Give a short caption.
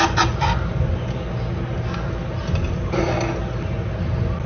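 Chef's knife slicing through crispy breaded fried chicken on a chopping board: irregular crunches and scrapes, with the blade and metal tongs clicking and tapping against the board.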